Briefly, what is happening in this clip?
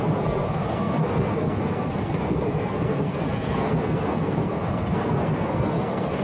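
Express train's passenger coaches passing close by at speed.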